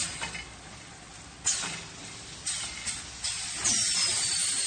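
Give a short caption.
Small toilet paper wrapping machine running.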